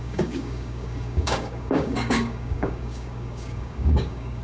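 A cat nosing at and brushing against a phone camera lying on the floor: a few light clicks and knocks, the sharpest just under two seconds in, and a soft low thump a little after four seconds in, over a steady low hum.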